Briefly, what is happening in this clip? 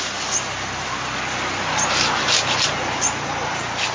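Sugarcane stalks and dry cane leaves rustling, crackling and snapping as they are pulled and broken by hand, in sharp irregular clicks.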